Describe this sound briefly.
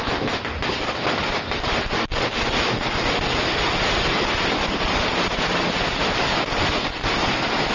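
Firecrackers going off in a loud, rapid, unbroken crackle of countless small bangs, like a long firecracker string burning through.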